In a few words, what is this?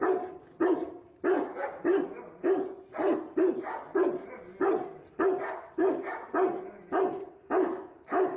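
dog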